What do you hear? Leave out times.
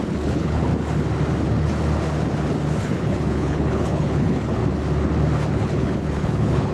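Long-tail boat's engine running steadily at cruising speed, with water rushing past the hull and wind buffeting the microphone.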